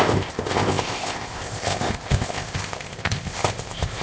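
Plastic wrap on a takeout broth container crinkling and crackling as fingers pick at it and peel it open, close to the microphone, in scattered small clicks and crackles.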